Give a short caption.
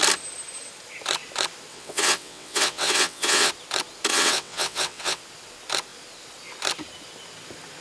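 DSLR camera shutters firing in rapid bursts, on and off.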